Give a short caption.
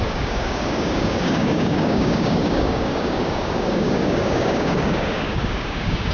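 Surf breaking and washing over a rocky shore, with wind buffeting the microphone.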